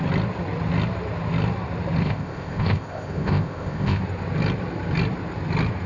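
Off-road trial truck's diesel engine running at low revs as the truck crawls along a steep sandy slope, with a regular pulse a little under twice a second.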